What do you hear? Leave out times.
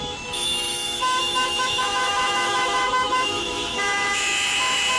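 Many car horns honking at once, loud, long held and overlapping blasts at several different pitches with hardly a break, from a slow convoy of cars sounding their horns in protest.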